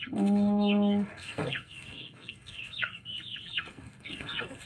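Chickens kept inside the house calling with quick, high, falling peeps over and over. About half a second in, a person gives a short held hum that is louder than the birds.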